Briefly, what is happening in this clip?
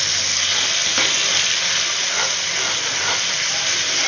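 Boiled Maggi instant noodles and fried potato cubes sizzling in hot oil in a frying pan while a metal spatula stirs them.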